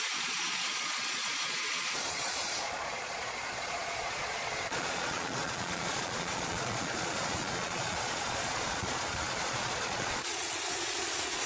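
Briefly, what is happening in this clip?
Horizontal band sawmill running its blade through a large green ironwood log: a steady rasping hiss of the saw in the wood over the machine's running.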